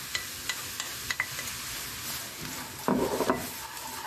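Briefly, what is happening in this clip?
Soy-sauce seasoning bubbling and sizzling in a hot pan as it boils, while a spatula stirs it, with repeated scraping strokes against the pan.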